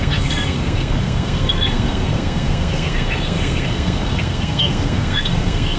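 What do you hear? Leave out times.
Small birds chirping on and off over a steady low hum of background noise.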